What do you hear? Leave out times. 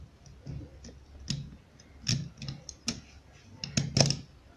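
Circlip pliers pushing a steel circlip (lock ring) along a Honda CD 70 kick shaft toward its groove: scattered small metal clicks and scrapes.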